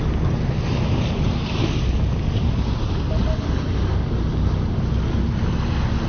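Steady wind noise on the microphone and sea noise on the deck of a fishing boat, over the low, even drone of the boat's engine.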